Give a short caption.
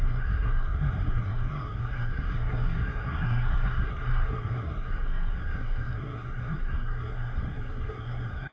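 1968 Pontiac LeMans driving, its engine running under steady road noise.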